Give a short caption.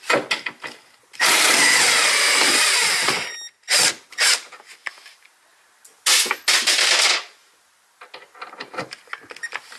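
Metal hand tools and parts clinking and knocking in irregular bursts during bolt-tightening work.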